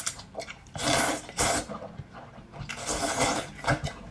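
A person slurping broad flat noodles and chewing, with two long noisy slurps, one about a second in and another about three seconds in.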